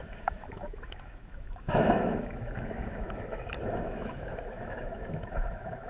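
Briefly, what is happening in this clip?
Muffled water sloshing and gurgling heard from underwater, inside a GoPro's waterproof housing, with a few sharp knocks.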